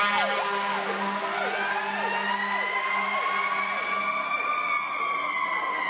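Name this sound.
siren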